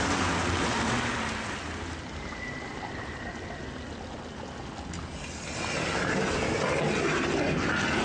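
Lentils sizzling in a hot karahi while a thick white liquid is poured in, then a spatula stirring and scraping through the dal against the metal pan, with a couple of sharper knocks near the end.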